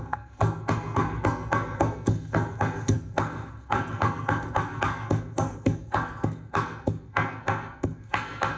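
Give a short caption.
Cleaver mincing raw pork on a wooden cutting board.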